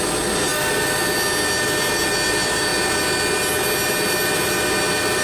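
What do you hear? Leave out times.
CNC router spindle whining steadily as its bit carves a wooden column turning on the rotary axis, over a continuous rushing cutting noise. A few of the high tones drop out and return now and then as the cut changes.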